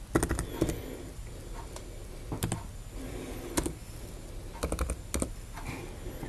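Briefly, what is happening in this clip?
Keystrokes on a Chromebook Pixel laptop keyboard as a password is typed: faint, irregular clicks coming in small clusters with short pauses between.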